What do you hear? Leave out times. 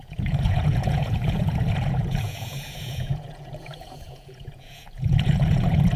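A scuba diver breathing through a regulator underwater.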